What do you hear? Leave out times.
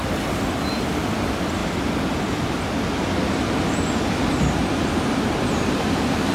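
Big ocean surf breaking and white water washing toward shore: a steady, unbroken rush of water noise.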